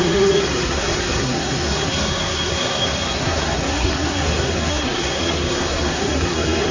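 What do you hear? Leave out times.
Steady mechanical hum: one constant mid-pitched tone over an even hiss, with a fainter higher tone coming and going.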